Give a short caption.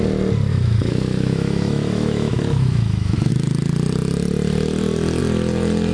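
Motorbike engine running under way and revving up and dropping back repeatedly.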